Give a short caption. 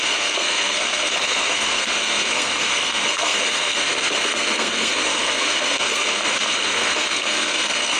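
Steady rain falling: an even hiss with scattered faint drop ticks.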